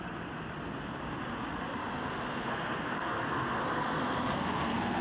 Soundscapes > Urban
Car passing by, recorded with a mobilephone Samsung Galaxy S25, recorded in windy and rainy evening in Tampere suburban area. Wet asphalt with a little gravel on top and car had wintertyres